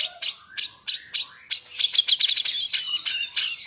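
White-rumped shama (murai batu) singing loudly: a run of sharp, high, repeated notes that quickens into a fast trill about two seconds in.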